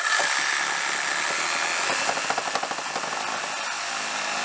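Cordless reciprocating saw running and cutting through hard plastic, the blade's rapid strokes giving a steady, rasping buzz that starts at once at full speed.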